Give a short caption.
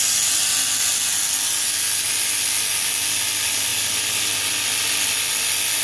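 Small electric motor driving twin propeller shafts through 3D-printed plastic gears, running steadily with a really loud grinding from the printed gears.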